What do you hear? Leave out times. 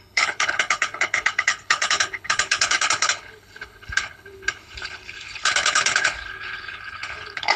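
Esbit pocket stove burning a solid-fuel tablet under a stainless steel cup of water: several short bursts of rapid crackling with a scattered handful of sharp ticks in between.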